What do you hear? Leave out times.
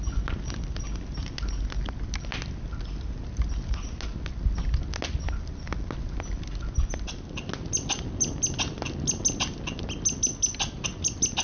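Wood campfire crackling, with sharp pops over a low rumble of the flames.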